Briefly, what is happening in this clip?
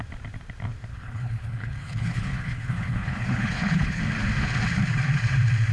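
Skis sliding over packed snow, a scraping hiss that swells and fades with each turn.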